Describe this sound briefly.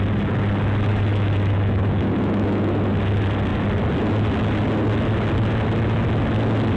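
Dynam Super Cub RC model plane's electric motor and propeller running steadily in flight, a low hum under heavy wind rush on the onboard camera's microphone, very loud and distorted, its pitch wavering slightly with throttle.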